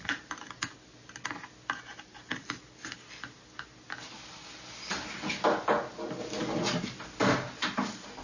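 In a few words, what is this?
tweezers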